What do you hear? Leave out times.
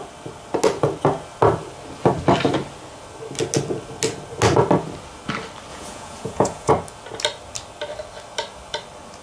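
K'nex plastic rods and connectors being handled and snapped together: irregular plastic clicks and light knocks, a few of them sharper snaps.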